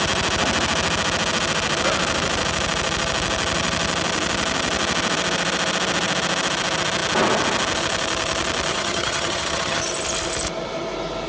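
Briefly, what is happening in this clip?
Fiber laser marking machine etching lettering into a black-coated aluminium plate.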